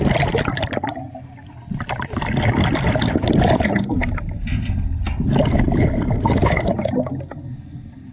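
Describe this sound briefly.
Scuba regulator breathing underwater.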